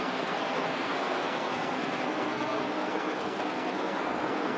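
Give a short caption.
A flatbed rice dryer's blower fan and its drive running steadily: a loud, even rush of air with a faint low hum underneath.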